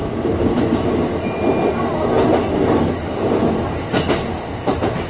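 Electric commuter train running along the track, a steady rumble broken by a few sharp knocks as the wheels cross rail joints, heard from inside the train.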